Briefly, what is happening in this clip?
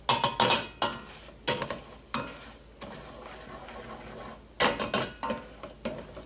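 Metal potato masher mashing sautéed onions in a stainless steel frying pan: irregular metal-on-metal clanks and scrapes against the pan.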